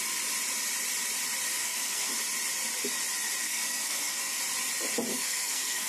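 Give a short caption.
Sawmill band saw running and cutting mango wood boards.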